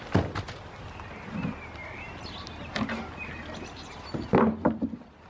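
Knocks of wooden pallets and a heavy paving slab being moved and set down: a sharp wooden knock under half a second in, then a loud heavy thud about four and a half seconds in as the slab is laid on the ground, with a few smaller knocks after it. Faint bird chirps in between.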